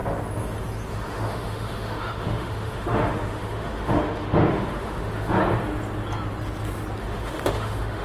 Roncegno TN, Italia - Trasporto tronchi
Zona di stoccaggio tronchi d'albero, carico/scarico e passaggio camion